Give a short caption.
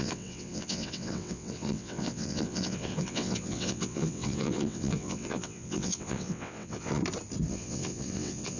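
Screwdriver and hand working a small Phillips screw out of a power window master switch mounted in a plastic car door panel: irregular light clicks and rattles of metal on hard plastic.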